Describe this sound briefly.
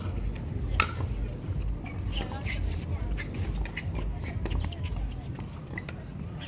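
Pickleball paddles striking the plastic ball during a rally: a couple of sharp pops early on.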